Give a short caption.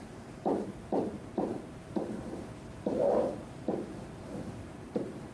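Pen tapping and knocking against an interactive whiteboard (SMART Board) surface while writing: about ten short knocks at uneven intervals.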